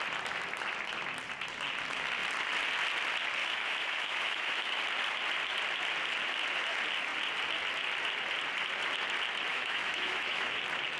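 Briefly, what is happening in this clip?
Theatre audience applauding.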